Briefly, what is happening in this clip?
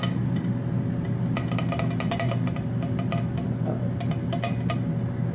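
Kitchen cooking clatter: pots, pans, dishes and utensils knocking and clinking now and then.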